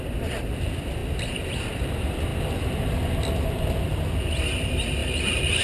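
Wind buffeting the microphone as a steady low rumble. Near the end, a faint rising whine from the RC truck's brushless electric motor as it speeds up.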